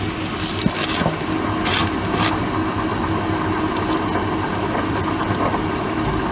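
Steady machine hum with a faint held tone, with a few short scratchy rustles and clicks between about a half and two and a half seconds in, the loudest about one and a half seconds in.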